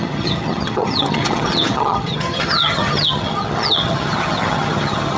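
Chickens calling: short, high peeps that slide downward, repeated about twice a second, with a few lower clucks among them.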